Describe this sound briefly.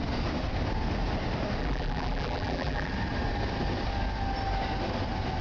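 Running noise of a Joban Line electric train heard from inside the carriage.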